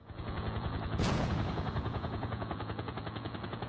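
A rapid, even string of gunfire-like cracks, like a machine gun firing, with one louder bang about a second in.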